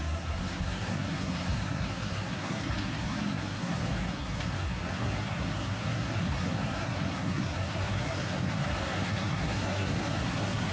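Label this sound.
motor grader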